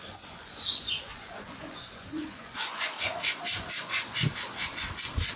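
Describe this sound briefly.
Golden-tailed woodpecker nestlings begging at the nest hole.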